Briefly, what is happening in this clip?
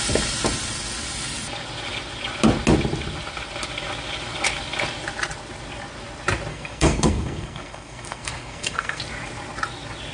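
Food sizzling in a steel wok while a wooden spatula stirs and scrapes noodles, bean sprouts and tofu, with frequent clicks and several loud knocks of the spatula against the wok.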